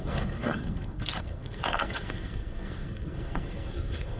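Small keys jingling and clicking against a locking hitch pin as a key is fitted into its keyhole: a handful of separate, irregular metal clinks.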